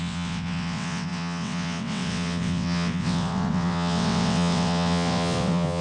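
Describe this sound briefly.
Several wreck-race cars running hard together on a dirt track, their engines revving. The pitch drops and climbs again a few times as they lift off and accelerate.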